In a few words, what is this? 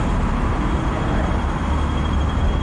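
road traffic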